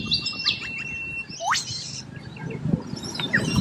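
Noisy miners calling: a held high whistle-like note, then a quick call sweeping steeply up in pitch, among scattered short chirps.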